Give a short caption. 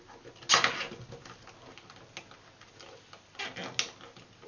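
Plastic cable tie being threaded and pulled tight, its ratchet clicking in short runs, with a couple of sharper knocks from handling.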